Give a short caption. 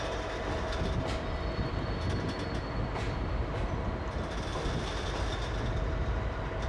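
Loaded stone wagons of a freight train rolling slowly past on curved track, a continuous rumble and clatter of wheels on rail.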